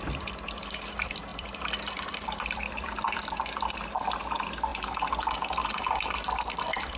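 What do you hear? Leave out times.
Liquid trickling and dripping steadily, with many small drips.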